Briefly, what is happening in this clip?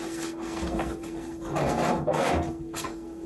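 A steady low hum.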